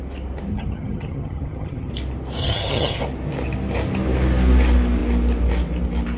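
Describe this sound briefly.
Eating sounds: chewing, with several louder crisp crunches from biting raw cucumber slices, and a metal fork clinking and scraping on a ceramic plate.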